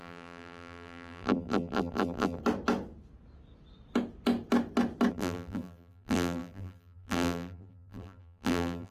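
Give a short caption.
Hammer knocking on a wooden speaker cabinet to break its panels apart: two quick runs of about eight blows each.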